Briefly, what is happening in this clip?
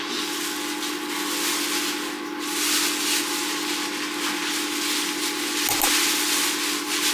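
Kitchen utensils rubbing and scraping over a steady low hum.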